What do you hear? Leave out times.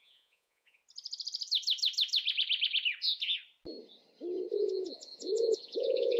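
Birds singing and chirping.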